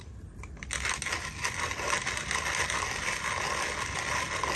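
A hand-cranked metal spice mill grinding spices: a steady, gritty crunching rattle as the crank turns. It starts about a second in, after a few faint clicks.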